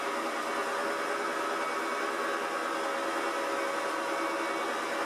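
Woodturning lathe running while a hand-held cutting tool turns down a spinning brass rod, a steady unbroken whir and hiss of the machine and the cut.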